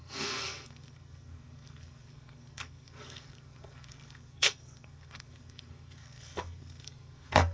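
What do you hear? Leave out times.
Close-up chewing and soft crunching of fried chicken, with scattered small mouth clicks over a steady low hum.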